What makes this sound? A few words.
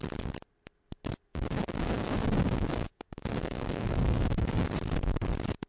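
radio static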